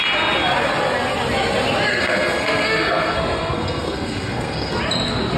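Basketball game sounds in an echoing gym: a few scattered ball bounces on the hardwood court and brief sneaker squeaks, with spectators' voices in the background.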